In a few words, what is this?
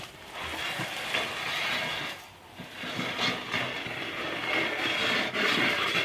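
pouring feed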